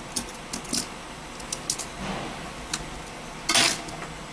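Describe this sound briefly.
Scattered small clicks and taps from a disassembled smartphone and its plastic and metal parts being handled with a screwdriver and set down on a silicone repair mat.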